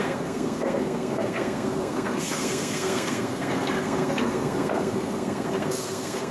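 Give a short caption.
Retro C component saw running.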